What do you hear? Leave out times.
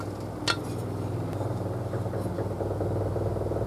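A steel chisel scraping and chipping rust scale off an old cleaver's iron tang, with sharp metallic scrapes and clicks.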